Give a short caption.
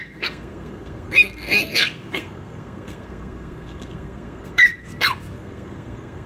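Chihuahua puppy barking: about fifteen short, high-pitched yaps in four bursts of two to six.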